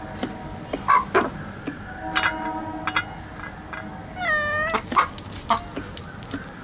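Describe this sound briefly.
A rooster's beak tapping on a steel food dish, a few sharp clicks spread out.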